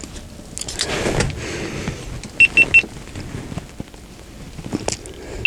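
GoPro camera beeping as it powers up after a battery change: three short high beeps in quick succession about two and a half seconds in, then a single beep near the end. Faint clicks and handling noise come about half a second in.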